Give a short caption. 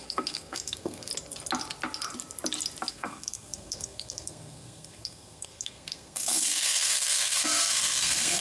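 A wooden spoon stirs whole spices and leaves in a little hot oil in a non-stick pot, with light scattered taps and scrapes.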